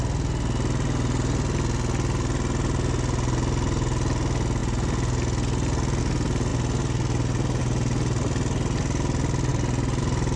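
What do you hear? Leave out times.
ATV engine running steadily, heard close up.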